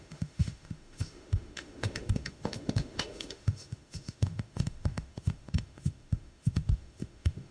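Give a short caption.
Yōkai kemuri toy: fingertips coated with its sticky 'kusuri' pressed together and pulled apart right at the ear of a binaural dummy-head microphone. The result is a close, dense, irregular crackle of tiny sticky snaps and clicks.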